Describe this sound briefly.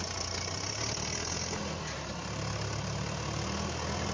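Sonalika DI 750 diesel tractor engine running steadily under load while pulling a land leveller through sandy soil.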